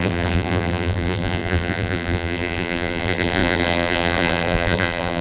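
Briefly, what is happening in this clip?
Loaded railway tank cars of a freight train rolling past close by: wheels clattering over the rail joints.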